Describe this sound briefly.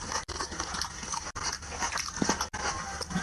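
Close-miked eating: chewing of rice and curry with wet mouth noises, and fingers mixing rice and curry on a plate.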